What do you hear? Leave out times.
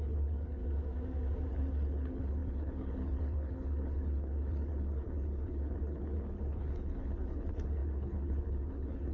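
Wind buffeting the microphone of a camera on a bicycle going downhill: a steady, loud, low rumble.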